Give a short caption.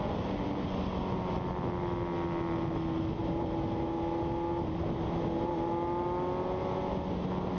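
Motorcycle engine running steadily at road speed, its pitch holding level with small shifts a few times, under steady wind rush over the on-bike microphone.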